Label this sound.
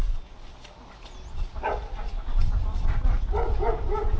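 dog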